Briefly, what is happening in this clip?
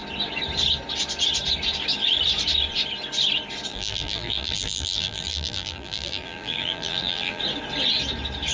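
A flock of budgerigars chirping and chattering in a dense, continuous chorus.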